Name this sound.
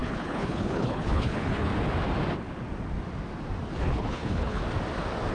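ocean surf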